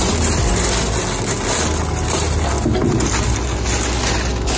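Clear plastic packaging bag rustling and crinkling as it is handled, over a steady low hum.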